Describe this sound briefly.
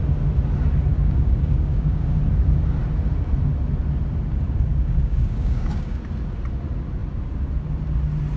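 Car engine and road noise heard from inside the cabin: a steady low rumble that swells and eases a little with the driving, with a few faint clicks.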